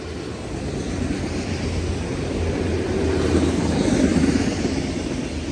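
Autorack freight cars rolling past close by: a steady rumble of steel wheels on the rails. It grows to its loudest about three to four seconds in, then eases off.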